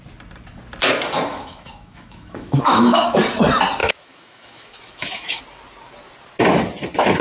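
Several short, loud bursts of a person's voice, yells and laughter rather than words: one about half a second in, another around two and a half seconds in, and more near the end.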